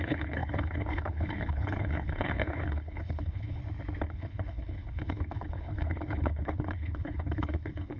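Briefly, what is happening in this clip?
Sportfishing boat's engines running steadily underway, a loud low drone mixed with the rushing hiss of water and wake.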